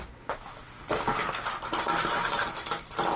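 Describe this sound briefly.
Plastic accessory bag crinkling as it is opened, with small hard sewing-machine accessories clicking and rattling against each other and the table.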